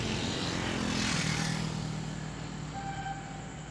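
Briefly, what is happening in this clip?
A passing vehicle.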